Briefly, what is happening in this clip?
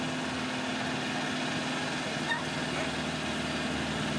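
Green Deutz tractor's air-cooled diesel engine idling steadily.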